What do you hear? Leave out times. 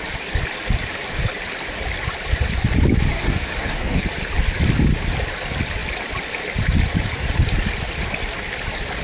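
Small rocky mountain stream trickling steadily over stones, with a few short, soft low rumbles.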